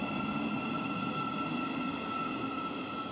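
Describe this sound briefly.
Thameslink Class 700 Desiro City electric trains at a station platform, their traction equipment giving a steady high-pitched whine made of several tones.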